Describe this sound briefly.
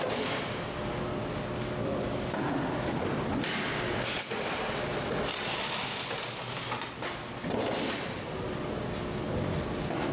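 BEL 252 case sealer running with a steady machine hum.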